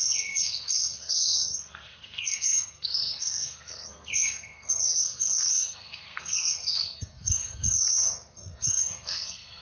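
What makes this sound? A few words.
bird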